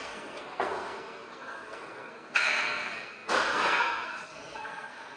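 A set of lying leg curls being worked: four sudden strained bursts about a second apart, the loudest two near the middle, then quieter as the set ends.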